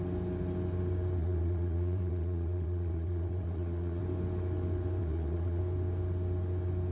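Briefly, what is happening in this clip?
Airliner cabin noise in flight: a steady low rumble of engines and airflow, with a constant droning hum.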